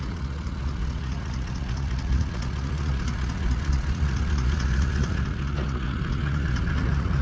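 Toyota Land Cruiser V8 engine idling steadily, growing slowly louder as it comes closer, with a quick, even ticking above the low drone.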